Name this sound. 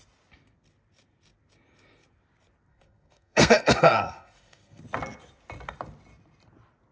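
cough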